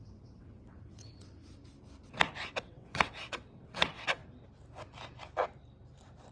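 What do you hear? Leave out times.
Kitchen knife cutting tomatoes on a wooden cutting board: irregular slicing strokes.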